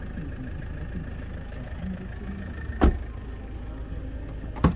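Toyota Corolla's rear side door shut with a sharp thud, then a little under two seconds later a second sharp clack as the tailgate is unlatched and lifted, over a steady low rumble.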